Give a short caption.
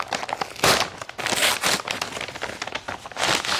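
Kraft-paper mailer being torn open and a bubble-wrap pouch pulled out and handled, with paper and plastic crinkling in irregular rustles.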